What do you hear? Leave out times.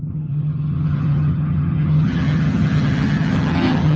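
Dirt bike engine revving up and down as it climbs a dirt hill toward the listener.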